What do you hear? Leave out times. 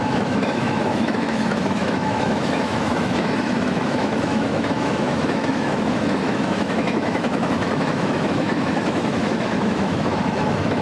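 BNSF double-stack intermodal container train passing at close range: the steady noise of its well cars' wheels running on the rails.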